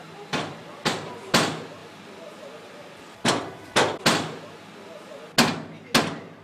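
Hard knocking on a door: three knocks, a pause, three more, another pause, then two.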